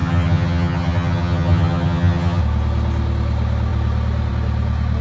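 Tandem road roller's diesel engine running close by: a loud, steady low hum.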